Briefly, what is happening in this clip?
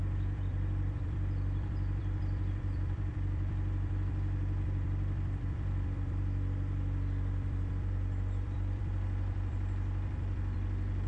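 Narrowboat's diesel engine running steadily under way, a low even throb.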